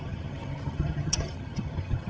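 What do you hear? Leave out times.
Small plastic kit pieces being handled and fitted together, clicking against each other and tapping on the desk: scattered light clicks with a few dull knocks.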